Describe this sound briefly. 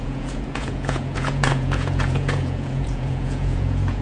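A tarot deck being shuffled by hand: a steady run of quick card flicks, riffles and taps.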